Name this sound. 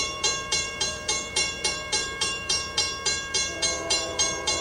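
crossing bell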